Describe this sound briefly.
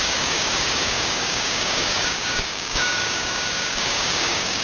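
Loud steady static hiss from a software-defined radio demodulating wideband FM, with no broadcast audio coming through.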